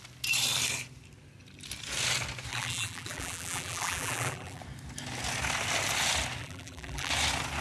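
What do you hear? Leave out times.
Dry red clay and dirt clods being worked across a quarter-inch wire-mesh sifting screen, in about seven gritty scraping strokes with short pauses between them.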